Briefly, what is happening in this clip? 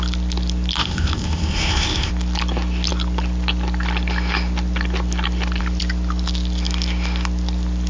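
Close-up biting and chewing of crispy fried soy chicken: scattered crunches of the fried coating and wet mouth clicks at an irregular pace, with a few louder crunches.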